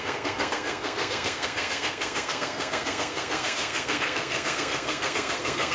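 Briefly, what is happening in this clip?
Freight cars rolling past with a clickety-clack of wheels on rail joints.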